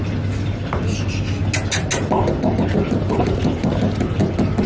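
Bully Kutta puppies licking and mouthing at food in a man's hand. A run of quick wet smacking clicks starts about one and a half seconds in and goes on irregularly, several a second.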